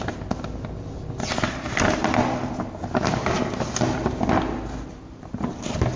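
Paper instruction manual rustling and crinkling as it is handled, its pages flipped and the sheet unfolded, in a run of crisp crackles from about one and a half seconds in.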